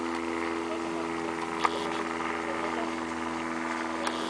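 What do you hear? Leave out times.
A steady mechanical hum of several unchanging tones, like an engine or motor running at constant speed, with a few faint short clicks.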